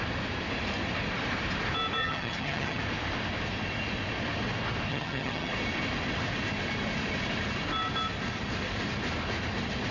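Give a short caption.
Empty coal hopper cars of a freight train rolling steadily past on steel wheels and rail, a loud, even rolling noise.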